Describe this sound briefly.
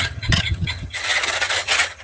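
Marbles rolling and clattering through a plastic marble run.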